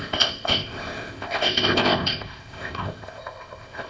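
Wooden spatula scraping dry-roasted makhana (puffed lotus seeds) across a non-stick pan and onto a plate, the light, dry seeds rattling. There are a few short scrapes in the first second, then a louder, longer run of scraping and rattling about two seconds in, which then trails off.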